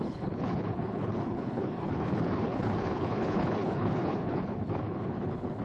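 Wind blowing across the microphone, a steady low rush of noise.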